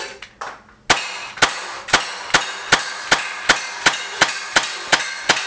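Umarex Legends Makarov CO2 BB pistol, a non-blowback steel-BB air pistol, fired in rapid succession. Sharp cracks start about a second in and come several times a second, each with a short ring after it.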